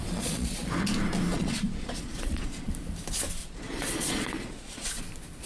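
Trading card pack being opened and its cards handled: faint crinkling of the pack wrapper, then soft rustles and clicks of card stock sliding against card.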